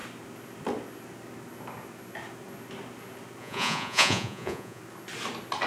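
Metal bar clamps being released and lifted off a glued-up table: a sharp click about half a second in, then clamp jaws scraping and clattering twice, about three and a half seconds in and again near the end.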